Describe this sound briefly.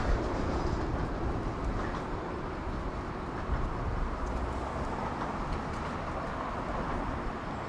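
Tram running along its rails.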